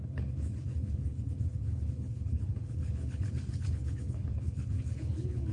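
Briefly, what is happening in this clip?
Pens scratching and rubbing on paper as a drawing is coloured in by hand, over a steady low rumble.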